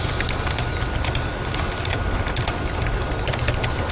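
Laptop keyboard typing: a faint, irregular run of key clicks as short shell commands are typed.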